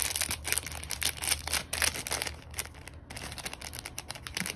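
Packaging rustling and crinkling as a small item is handled and opened, in many short, irregular crackles and clicks.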